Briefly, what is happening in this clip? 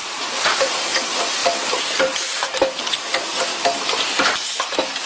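Automated relay assembly machine running: a steady hiss full of fast, irregular small clicks and clatter.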